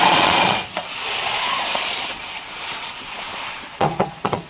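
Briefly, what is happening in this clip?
Camping gear being set down one piece at a time on a wooden tabletop: a portable gas stove, a flask, a glass bottle and a box.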